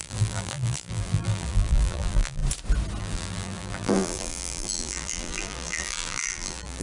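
Spring-loaded desoldering pump (solder sucker) being cocked and fired against a circuit board while a soldering iron melts the joints, giving a series of sharp, irregular clicks and snaps. Near the end the loose board is lifted and handled with a light clatter.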